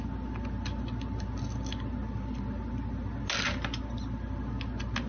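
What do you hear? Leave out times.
Small metal clinks and taps from repair tools and parts on a disassembled Huawei Mate 20 smartphone.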